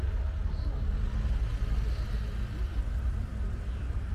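City street traffic noise with a steady low rumble, heard from a bicycle on the move.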